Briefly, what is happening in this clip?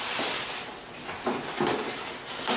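Sliding whiteboard panel pushed along its track by hand: two long rubbing, rolling swishes.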